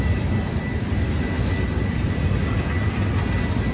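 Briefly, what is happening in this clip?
A mixed freight train's cars, gondolas and tank cars, rolling past: a steady, loud low rumble of wheels on the rails, with a thin steady high tone throughout.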